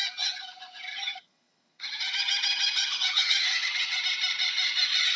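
Laughing kookaburra call: a fast, continuous run of repeated notes that cuts out suddenly for about half a second of silence about one and a half seconds in, then starts again.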